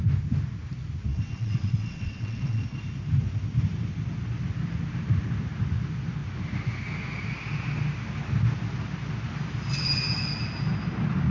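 Low steady rumble of background noise in a large church during a lull, with a faint ringing tone about a second in and a brief, bright chime-like ring about nine and a half seconds in.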